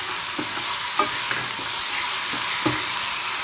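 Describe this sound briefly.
Chopped onion and tomato sizzling in hot oil in a frying pan, a steady hiss. A wooden spatula stirs through it with a scattering of short knocks and scrapes.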